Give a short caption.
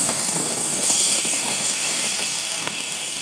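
Table saw with a toothed circular blade cutting through a glued-up stack of hardwood blocks: a steady, noisy cutting hiss with a high whine, rising and falling a little in loudness as the wood is fed.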